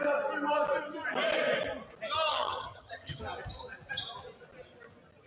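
People's voices echoing in a gymnasium, then a basketball bouncing on the hardwood court a few times about halfway through.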